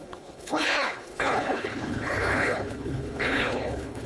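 Lion cub mewing: about four short, high cries, each bending in pitch and spaced roughly a second apart.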